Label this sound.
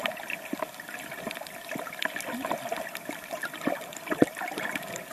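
water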